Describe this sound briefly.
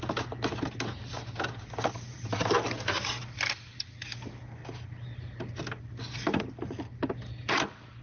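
Small metal clicks and scrapes of a nut being threaded onto a battery-cable stud and tightened with a hand ratchet, over a steady low hum.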